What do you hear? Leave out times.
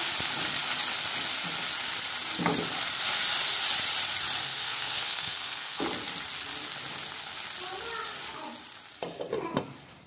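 Zucchini cubes sizzling in hot oil in a nonstick frying pan while a silicone spatula stirs them, with a few light knocks.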